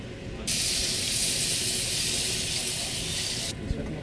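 Food sizzling in a hot pan on a kitchen stove: a loud, steady, high hiss that starts abruptly about half a second in and cuts off sharply near the end.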